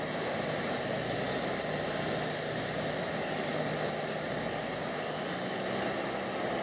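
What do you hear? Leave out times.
Radio-controlled scale model helicopters running up on the ground: a steady high whine that slowly rises in pitch.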